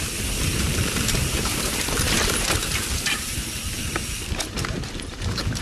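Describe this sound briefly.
Mountain bike rolling down a dirt trail: rumble of tyres over the ground and wind hiss.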